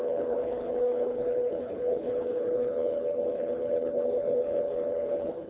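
Airboat engine and propeller running at a steady drone with a pitched hum, heard as video playback over a room's speakers. It cuts in just after a short break at the start and fades away near the end.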